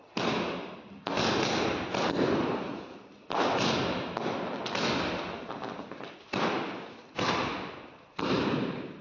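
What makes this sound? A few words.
fireworks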